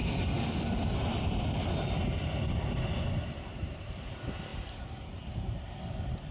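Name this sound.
airplane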